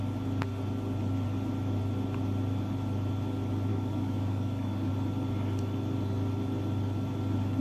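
Steady low hum of an appliance or fan in a small room, with a couple of faint clicks.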